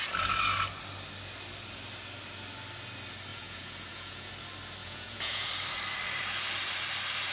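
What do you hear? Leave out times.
CNC capacitor-discharge stud welder running automatically.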